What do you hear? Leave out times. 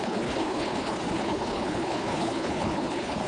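KAI passenger train's wheels running over a steel truss bridge.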